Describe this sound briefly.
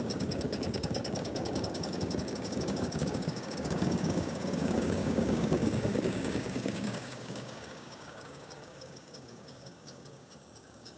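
Gauge 1 live steam model train running on garden railway track: a dense, fast rhythmic clatter of wheels and exhaust.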